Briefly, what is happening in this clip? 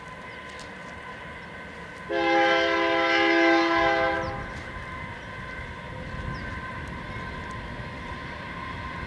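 Train horn sounding three blasts, long, short and long, over the steady low rumble of a train.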